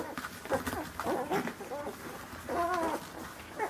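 Young Rhodesian Ridgeback puppies whimpering and squeaking while they suckle from their mother: a string of short, wavering calls, several overlapping.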